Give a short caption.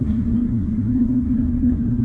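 A fishing boat's engine running steadily, heard from on board: a low, even rumble with a steady hum.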